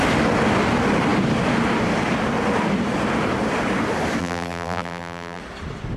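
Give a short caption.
Electric multiple-unit train passing close by at speed.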